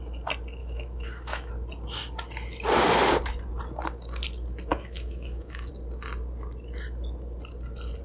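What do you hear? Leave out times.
A person chewing mouthfuls of cheese pizza close to the microphone, with many small wet mouth clicks over a steady low hum.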